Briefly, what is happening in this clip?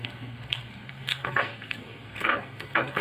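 Fingers and bread scraping and tapping on a divided stainless steel plate while eating by hand.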